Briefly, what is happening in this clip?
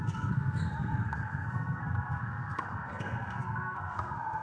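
A tennis rally: a ball is struck by rackets back and forth.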